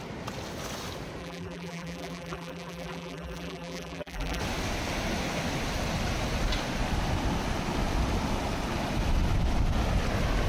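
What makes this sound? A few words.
rushing noise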